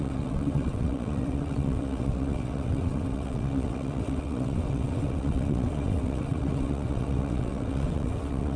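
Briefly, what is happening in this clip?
Steady low rumble of wind buffeting a moving camera's microphone along with tyres rolling on asphalt during a road ride.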